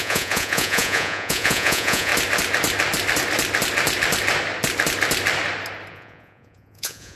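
Rapid string of .22 LR rifle shots, about five a second, from an AR-15-style rifle fitted with a CMMG .22 LR conversion kit, echoing in an indoor range booth. The shots die away about five and a half seconds in, and one sharp click follows near the end.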